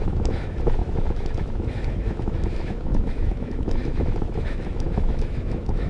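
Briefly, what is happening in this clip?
Wind buffeting the microphone while a mountain bike rolls over a rough dirt track: a steady low rumble with frequent rattling knocks from the bike jolting over the ruts.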